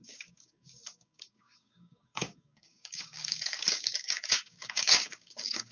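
Trading cards handled with light scuffs and clicks, then from about halfway in a clear plastic card pack wrapper torn open and crinkled, much louder.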